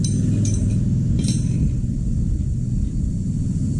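Metal wrenches clinking on the flare nut of an air-conditioner's copper refrigerant pipe, three light ringing clinks in the first second and a half, over a steady low rumble.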